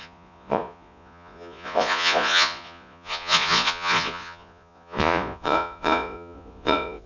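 Kitchen handling sounds: a clear plastic egg carton and plastic-wrapped food rustling and crackling, then four sharp knocks of crockery, the last three with a short ringing tone.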